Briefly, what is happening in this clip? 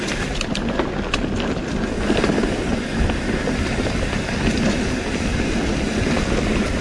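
Lynskey Live Wire SL titanium mountain bike riding down dirt singletrack: a steady rumble of tyres on the trail mixed with wind buffeting the camera microphone, with scattered sharp clicks and rattles from the bike.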